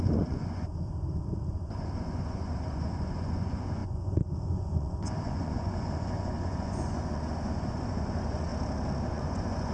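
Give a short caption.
Detroit Diesel 12.7-litre Series 60 inline-six in an International 9400 semi tractor, running steadily as the bobtail tractor drives slowly around the yard.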